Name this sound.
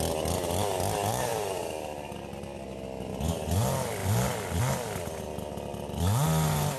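chainsaw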